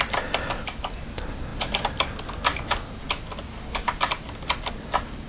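Computer keyboard typing: quiet, irregular keystroke clicks, several a second, as a short command is typed.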